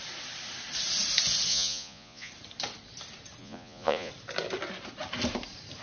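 Kitchen tap running into the sink as a potted orchid is watered, swelling for a moment and then shut off after about two seconds. A few light knocks and clicks follow.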